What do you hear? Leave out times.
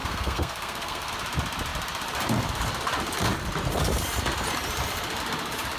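Peterbilt garbage truck running while its automated side-loader arm lifts and tips wheeled garbage carts over the hopper.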